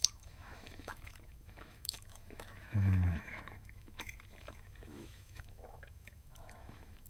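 Close-miked eating of spaghetti: the slurp of a forkful of noodles, then wet chewing with many small mouth clicks. About two and a half seconds in comes a brief low 'mmm' hum through a closed mouth, the loudest sound.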